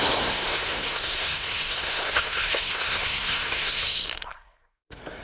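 A steady rushing noise, even and hissy, with a faint click or two, that starts abruptly and dies away about four seconds in.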